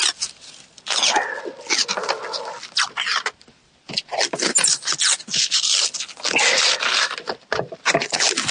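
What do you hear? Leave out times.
Frontier OS27 portable bandsaw mill running steadily.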